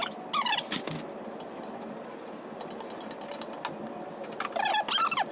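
Ratchet wrench clicking and metal clinks while the front brake caliper bracket bolts are fitted, with a quick run of fine clicks a little past the middle. Short high squeaky chirps near the end are the loudest sound.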